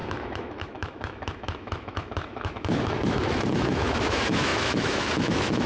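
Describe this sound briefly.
A 1088-shot consumer fireworks cake firing without a break: a dense stream of shots launching and bursting over a continuous hiss.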